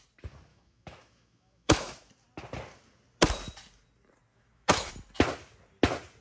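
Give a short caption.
Staccato pistols firing at a range.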